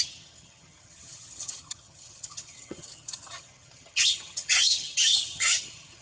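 Baby monkey giving short, high-pitched squeaks: one at the start, then four in quick succession about four seconds in.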